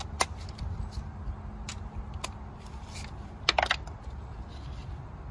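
Scattered light metallic clicks and clinks of a spark plug socket extension and cordless ratchet being fitted together and seated on the plug, with a short cluster of louder clinks about three and a half seconds in.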